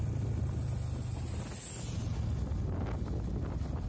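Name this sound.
vehicle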